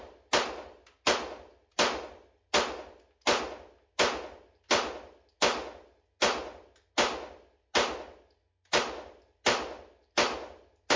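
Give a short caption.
Gunshots: one shot, a short pause.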